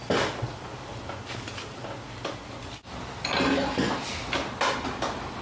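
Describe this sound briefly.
Short metal-on-metal clicks and clanks from a double cardan U-joint and its yokes being handled and fitted in a bench vise.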